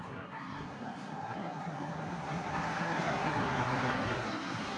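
Street traffic noise: a car driving past, its engine and tyre noise swelling to a peak about four seconds in and then easing off.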